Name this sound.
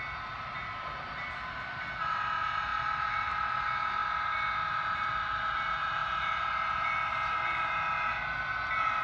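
model train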